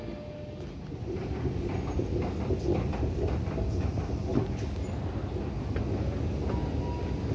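London Underground Jubilee line train rumbling through the station, a steady low rumble that grows louder about a second in, with scattered light clicks.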